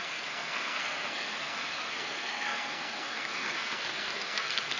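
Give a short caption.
Model train running along the track, heard from on board: a steady rushing hiss from the small wheels and motor, with scattered clicks from the track.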